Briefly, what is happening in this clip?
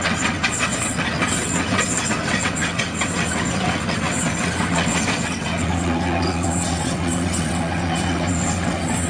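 Komatsu D41PX crawler bulldozer's diesel engine running steadily under load while its blade pushes crushed stone, with a dense stream of small clanks and knocks from the tracks and rocks.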